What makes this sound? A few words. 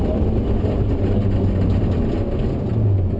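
car engine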